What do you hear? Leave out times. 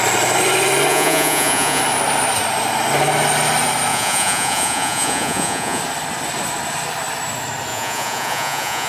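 Tatra 815 6x6 trial truck's diesel engine working at changing revs as it crawls over rough ground.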